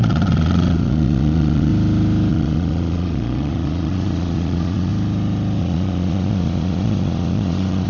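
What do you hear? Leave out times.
BADJA BDG12000EX1 super-silent diesel generator starting on its key switch.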